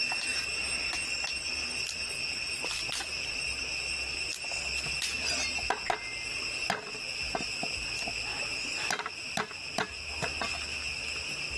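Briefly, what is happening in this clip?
A broad cleaver chopping on a round wooden chopping board.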